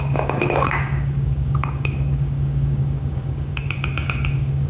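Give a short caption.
Small plastic cosmetic jars handled over a glass dish.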